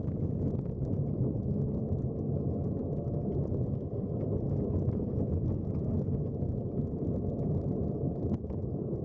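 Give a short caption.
A Subaru rally car, heard from inside the cabin, driving hard on a gravel road. The engine runs under load over a steady, loud rumble of tyres and gravel, with scattered small clicks and knocks throughout.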